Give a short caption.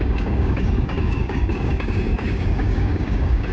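Freight train of gondola cars rolling past close by: a steady, loud rumble of steel wheels on rail with clickety-clack as the wheels cross the rail joints.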